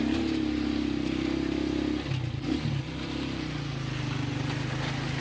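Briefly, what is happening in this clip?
Motorcycle engine of a sidecar tricycle running under way, its note rising and falling with the throttle, with knocks and rattles as it rides a rough dirt track.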